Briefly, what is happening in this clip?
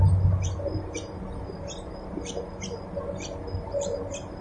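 Bulbul nestlings begging at the nest while being fed.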